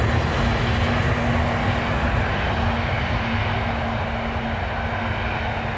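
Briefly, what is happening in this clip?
Twin-turbofan regional jet, an Embraer E-Jet with GE CF34 engines, at takeoff power on its takeoff roll: loud and steady.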